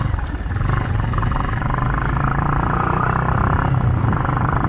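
Motorcycle engine running while riding, a fast, steady pulsing throb that dips briefly about half a second in and then holds steady.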